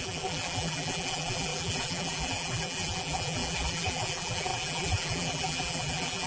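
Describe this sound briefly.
Steady whirring hum of a bathroom exhaust fan running, even and unchanging.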